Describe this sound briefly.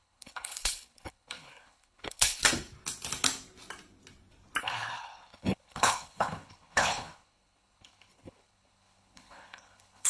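Close-up eating sounds of a seafood boil: snow crab shells cracking and snapping, with chewing and mouth noises, in a series of sharp crackling bursts with short quiet gaps between.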